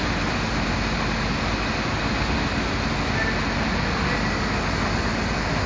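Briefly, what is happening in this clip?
Steady city street noise: road traffic and engines running, with no distinct events standing out.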